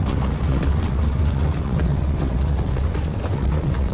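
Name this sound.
airplane engine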